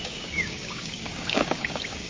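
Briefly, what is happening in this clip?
Water sloshing and splashing as a man wades out into a river with a cast net and throws it.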